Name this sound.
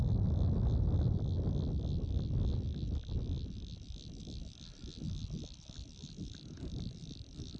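fishing reel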